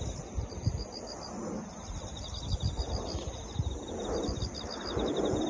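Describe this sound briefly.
Insects chirping in repeated high-pitched pulsed trills, faint.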